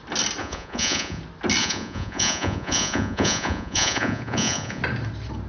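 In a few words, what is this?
ratchet wrench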